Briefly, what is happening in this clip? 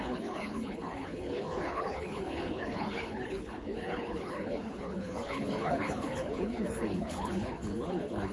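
Background chatter of many people talking at once, with no single voice standing out: the hubbub of shoppers in a busy shop.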